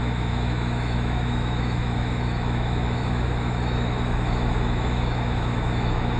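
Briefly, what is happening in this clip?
Steady low electric hum with an even hiss of moving water, typical of an aquarium's filter or pump running.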